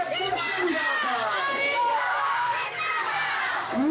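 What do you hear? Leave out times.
A loud crowd of women shouting together, with many high voices overlapping.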